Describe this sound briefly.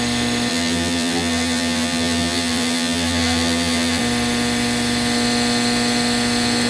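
TIG welding arc buzzing steadily at 100 amps, joining a pipe to an exhaust flange with ER309 filler rod, the foot pedal held fully down.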